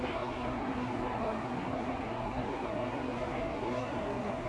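Interior running noise of a Fukuoka City Subway 2000 series train: a steady rumble with a constant mid-pitched hum over it, holding an even speed.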